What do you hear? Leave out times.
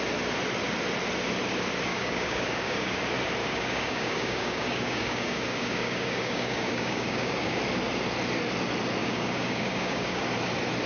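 Small Cessna's piston engine and propeller running in a steady drone, mixed with the rush of airflow, heard from inside the cockpit in flight.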